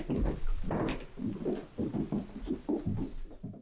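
Irregular footsteps, knocks and scuffs on a stage floor, starting with one loud thump. The sound cuts to dead silence just before the end.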